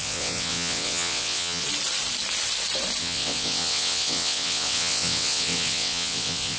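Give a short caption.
Meat and flat slices frying on a hot flat-top barbecue griddle: a steady sizzle.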